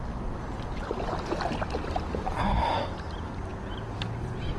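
Light scattered knocks and rattles from a plastic kayak and the angler's gear as he shifts in it, with one louder knock about halfway through.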